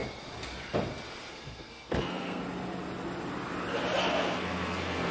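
A car door shuts with a sharp thud about two seconds in, after a lighter click. A steady low hum follows from the car, whose lights are on.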